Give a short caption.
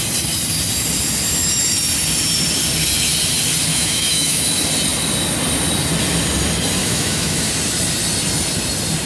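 Double-stack intermodal container well cars rolling past on a curve, their steel wheels squealing against the rail in thin high-pitched tones that come and go, over a steady low rumble of the passing cars.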